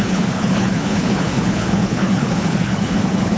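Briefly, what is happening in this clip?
EDRO DynaWash three-pocket end loader washer-extractor running: a steady mechanical rumble under a constant low hum, even in level throughout.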